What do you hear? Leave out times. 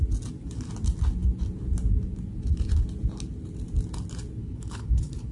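Scissors snipping through a thin, crinkly sheet of mylar film, with irregular sharp snips and crackles of the plastic.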